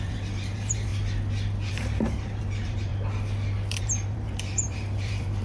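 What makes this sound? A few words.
pruning shears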